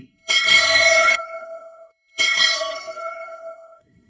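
A bell struck twice, about two seconds apart. Each ring holds several steady tones that fade over a second or so, and the first strike opens with a loud hiss.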